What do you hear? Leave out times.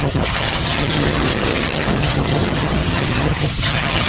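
Wind rushing over the camera microphone and a snowboard scraping over packed snow on a downhill run: a steady, loud rushing noise with small surges and dips.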